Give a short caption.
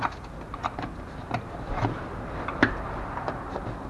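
Plastic push-in clips being pried out of a Toyota RAV4's plastic side splash shield by hand: irregular small clicks and crunchy creaks.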